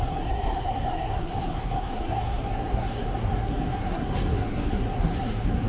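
Newag Impuls electric multiple unit running, heard inside the passenger car: a steady low rumble with a steady mid-pitched whine over it. A few faint clicks come about four seconds in.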